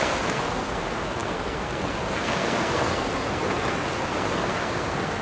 頭城鎮大坑里, Yilan County - Standing on the rocks
Standing on the rocks, Sound of the waves, In the beach, Hot weather
Zoom H6 MS+ Rode NT4
26 July 2014, ~18:00